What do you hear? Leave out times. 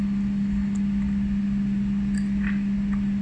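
A steady low hum, one even tone that does not change.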